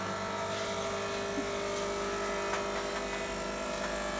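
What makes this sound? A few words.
coffee machine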